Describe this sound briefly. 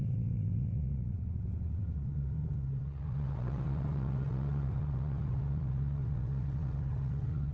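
LS-swapped 5.3-litre V8 pickup engine with a muffled exhaust, heard from inside the cab while driving.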